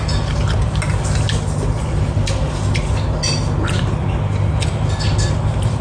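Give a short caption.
Scattered light clicks of a plastic spoon against a ceramic bowl while someone eats, over a steady low hum.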